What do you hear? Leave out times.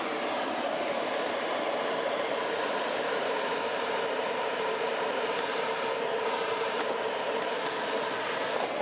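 Steady rush of air streaming over a Nimbus 4T glider's canopy and fuselage in flight, heard inside the cockpit, with faint steady tones running through it.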